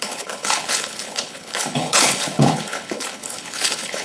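Clear cellophane gift-basket wrap and plastic packaging crinkling and rustling as they are handled, in irregular bursts, loudest about two seconds in.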